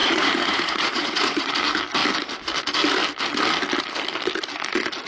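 The 36 letter cubes of a Super Big Boggle game rattling inside its clear plastic dome as the 6x6 grid is shaken: a loud, continuous clatter of many small clicks.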